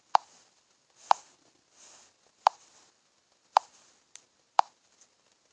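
A series of about seven short, sharp clicks, irregularly spaced at roughly one a second.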